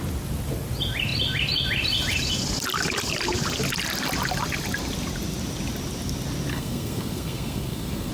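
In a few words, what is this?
kayak paddle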